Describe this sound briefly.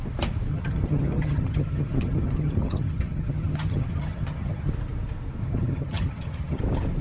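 Wind rumbling steadily on the microphone aboard a small fishing boat, with scattered sharp clicks and knocks, about half a dozen, as red king crabs are handled and sorted on deck.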